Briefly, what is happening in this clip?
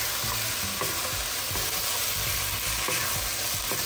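Chicken and vegetables in sweet and sour sauce sizzling in a wok while a wooden spatula stirs and tosses them, with scattered scrapes and knocks of the spatula against the pan.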